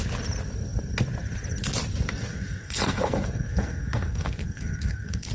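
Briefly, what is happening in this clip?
Machete chopping sticks of firewood against a wooden stump.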